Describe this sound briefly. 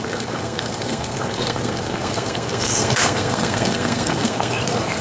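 Pork stew simmering in a wok, bubbling steadily.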